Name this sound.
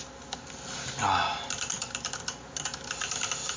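keyboard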